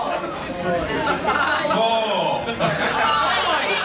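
Several people talking over one another: overlapping group chatter in a large room.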